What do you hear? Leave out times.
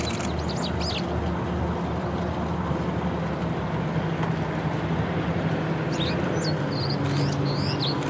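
Small birds chirping and twittering in scattered bursts over a faint, steady low drone from a distant DD56 diesel locomotive approaching.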